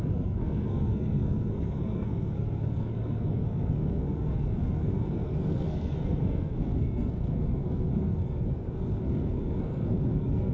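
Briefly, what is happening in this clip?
Diesel engine of a log truck's semi tractor running while driving, heard from outside the cab beside the exhaust stack with wind and road noise.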